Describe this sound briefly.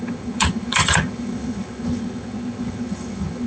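Clicky mechanical key switches on a Thunderobot KC3068 keyboard being pressed a few times.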